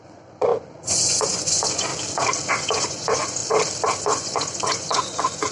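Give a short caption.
Chopped onions sizzling in hot oil in a metal pot while a spoon stirs them, scraping and clinking against the pot.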